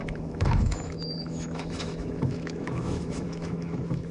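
A single loud thump about a second in, over a steady low hum.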